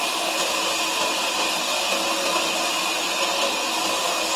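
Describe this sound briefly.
Sawmill machinery running steadily: a constant high whirring hiss with faint steady hum tones underneath, holding an even level with no breaks or changes in pitch.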